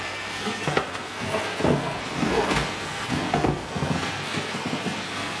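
Pond water sloshing and a large clear plastic fish bag crinkling as a big koi is let out of the bag into the pond, with a few sharper splashes or rustles over a steady rushing noise.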